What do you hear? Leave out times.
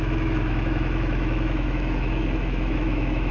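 John Deere tractor's diesel engine running steadily, heard from inside the tractor cab.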